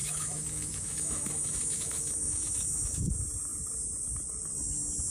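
Outdoor ambience: a steady high-pitched insect chorus, with low wind rumble on the microphone and a strong gust about three seconds in.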